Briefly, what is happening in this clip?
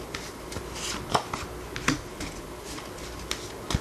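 A stack of small paper word cards handled, with irregular sharp flicks and taps as single cards are peeled off and laid down on tarot cards. A faint steady hum runs underneath.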